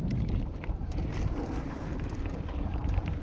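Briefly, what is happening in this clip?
Mountain bike rolling fast downhill on rough tarmac and gravel: a steady rumble of the tyres on the road surface, with wind buffeting the microphone.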